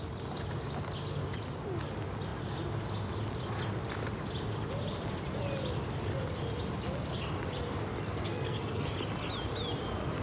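Garden birdsong: small birds chirping and twittering throughout, with a few low cooing calls of a pigeon and occasional sharp clicks.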